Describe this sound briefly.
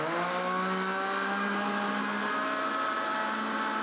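A few knocks and clatters of handling at the jar.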